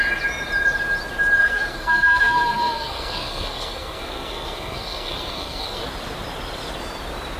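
Kōkako call in forest: a long, pure whistled note held for about three and a half seconds, with a lower note joining it around two seconds in, then faint steady forest hiss.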